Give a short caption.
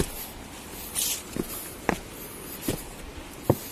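Footsteps on rocky ground: about half a dozen uneven steps and scuffs, each a short sharp knock.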